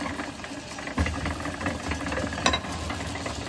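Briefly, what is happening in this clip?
Small steam barring engine running, driving the barring gear that slowly turns a beam engine's flywheel into position.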